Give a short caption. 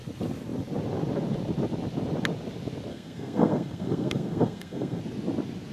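Wind buffeting the camera microphone.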